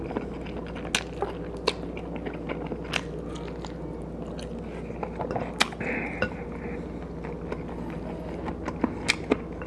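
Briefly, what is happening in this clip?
A man chewing and biting food, eating with his hands: a run of frequent sharp clicks, smacks and crunches over a steady low hum.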